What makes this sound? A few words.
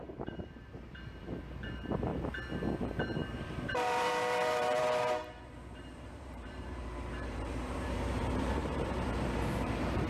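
rail grinder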